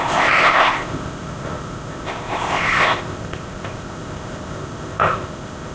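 Kitchen knife cutting through a partly frozen chum salmon fillet on a plastic cutting board: two soft scraping strokes, then one sharp click about five seconds in.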